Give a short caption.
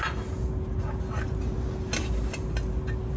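Sheet-metal covers of an air-conditioner outdoor unit being handled and fitted back on: scattered clanks and clicks.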